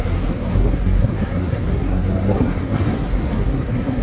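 Steady wind rumbling on the microphone aboard a sailboat under way, with water washing along the hull.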